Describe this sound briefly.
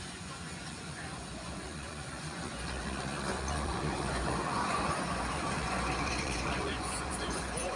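Class 42 Warship twin-engined diesel-hydraulic locomotive approaching on a freight train.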